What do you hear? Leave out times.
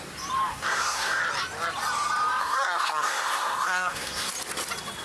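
Domestic geese honking repeatedly, several calls overlapping.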